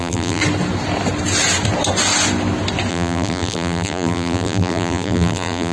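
Plastic door trim panel of a 2013–2018 Seat Leon being pulled off the door and lifted away. Scattered plastic clicks and short scraping rubs, the two loudest about one and two seconds in.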